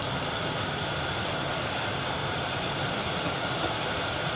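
Rolled yufka pastries frying in hot oil in a saucepan: a steady soft sizzle, with one light click about a quarter of a second in.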